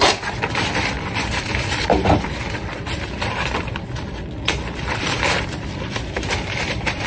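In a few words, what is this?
paper towel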